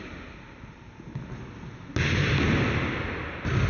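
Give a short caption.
Volleyballs being struck during a serve-receive passing drill on a hardwood gym court.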